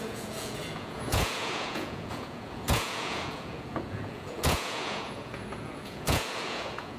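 MP5 submachine gun fired in single shots: four shots, about a second and a half apart, each ringing off the walls of the indoor range.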